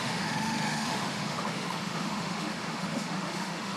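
A steady low engine hum, like a motor vehicle running, with a single faint click about two seconds in.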